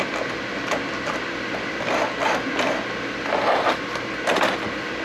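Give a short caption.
Hornby model train cars being set onto the track by hand: light plastic clicks and knocks of wheels and bodies against the rails.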